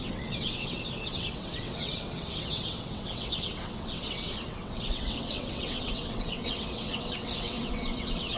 Alois-Geißler-Straße, Köflach, Österreich - The noise in the flower meadow.
The noise in the flower meadow.
Voitsberg, Steiermark, Österreich, 28 April